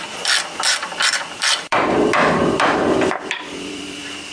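Hand socket ratchet clicking as he works nuts on the truck's front spindle and steering linkage: a quick run of clicking strokes, then a few single clicks after about two seconds.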